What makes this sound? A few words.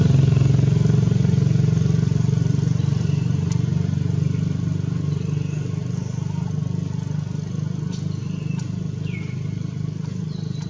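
engine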